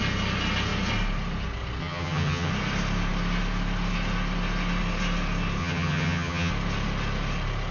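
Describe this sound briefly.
An engine running steadily at an even speed.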